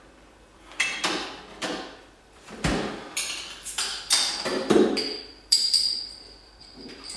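A series of irregular sharp knocks and bangs, about ten over several seconds, some with a short ringing tail. A thin, steady high tone joins from about five and a half seconds in.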